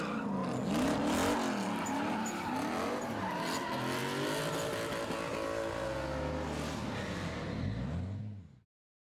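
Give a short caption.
Two drift cars, a 1UZ V8-swapped Toyota Corolla KE70 and a Nissan Cefiro, sliding in tandem: engines revving up and down over and over as the tyres squeal and skid.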